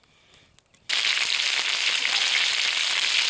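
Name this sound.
frying pan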